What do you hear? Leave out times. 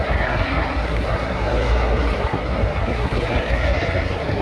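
Helicopters flying over open water.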